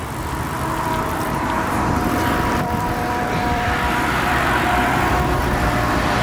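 Steady rushing noise from riding a bicycle beside a road: wind on the microphone mixed with road traffic, with a faint steady hum running through it.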